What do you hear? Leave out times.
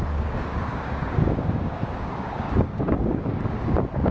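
Wind buffeting the microphone during a bicycle ride, over a steady wash of passing car traffic.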